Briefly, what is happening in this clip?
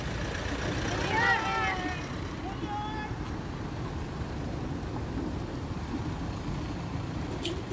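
Cars and SUVs driving slowly past at close range, a steady engine and road rumble, with people's voices in the background.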